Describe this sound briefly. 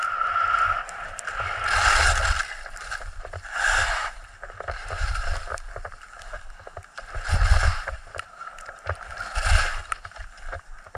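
Skis sliding and scraping over packed snow on a steep run.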